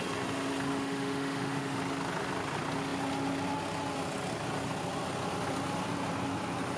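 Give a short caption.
Kobelco SK140 crawler excavator running steadily while it digs, with a humming tone that comes and goes several times as the machine works.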